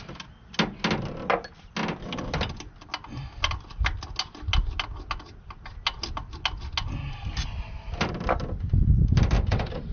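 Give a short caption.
Hand wrench working the half-inch intake bolts on a Ford 460 V8: irregular metallic clicks, clinks and knocks of the steel tool on bolts and engine parts, loosened by hand without power tools.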